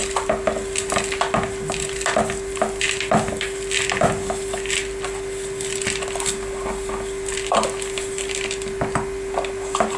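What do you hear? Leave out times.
Ground walnuts and almonds being scraped with a wooden spoon out of a plastic grinder bowl into a plastic mixing bowl: a run of light scrapes and clicks, with a few sharper knocks.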